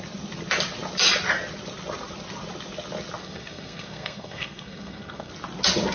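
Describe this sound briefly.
Water at a rolling boil bubbling in a stainless-steel stockpot, with sharp metal clinks of a serving spoon against the pot and a steel plate as beef shank is lowered in.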